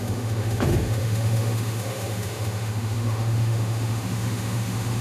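GMC Yukon's engine idling with a steady low hum, and one sharp knock about a second in.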